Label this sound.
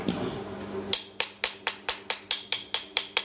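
hammering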